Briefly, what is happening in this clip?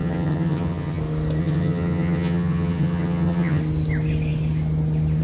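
Steady low hum through the yard.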